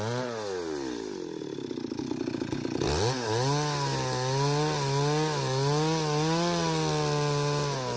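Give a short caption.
Two-stroke chainsaw run at full throttle while cutting wood, in three long cuts.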